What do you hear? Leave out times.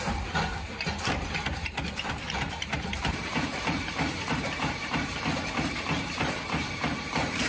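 Small flywheel-driven mechanical power press stamping metal strip into screw shell blanks.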